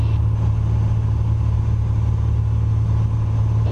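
Piper PA-28-236 Dakota's Lycoming O-540 six-cylinder engine and propeller droning steadily in cruise flight, a constant low hum heard inside the cabin.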